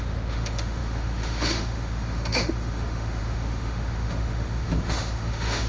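Steady low hum in a shop, with a few short metallic clicks and rattles as a nut and washers are fitted to a fuel pump mounting bracket under a car.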